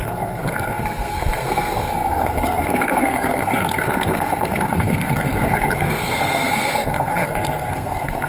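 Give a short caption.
Muffled underwater sound through a GoPro's waterproof housing.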